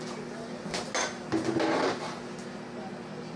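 A few clinks and knocks of kitchenware, such as a measuring cup set down against the pot or counter, clustered between about one and two seconds in, over a faint steady hum.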